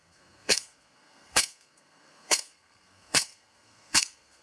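Beretta M92 A1 CO2 airsoft pistol firing five single shots through a chronograph, each a short sharp crack, a little under one a second.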